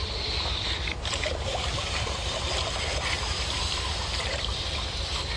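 Water splashing and trickling along the hull of a moving boat, over a steady low rumble.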